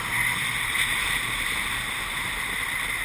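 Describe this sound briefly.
Wind rushing over the microphone of a camera on a paraglider's harness in flight: a steady rushing noise.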